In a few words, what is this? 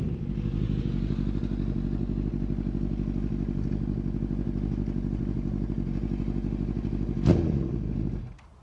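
motorcycle engine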